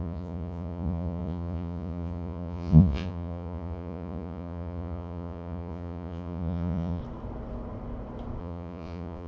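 A steady low hum, with one sharp thump about two and a half seconds in and a few faint light taps.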